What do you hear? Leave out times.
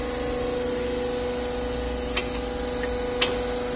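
Excavator-mounted hydraulic rock drill rig running with a steady mechanical drone whose pitch shifts slightly now and then.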